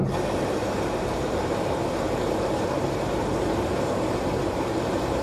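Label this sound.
washing machine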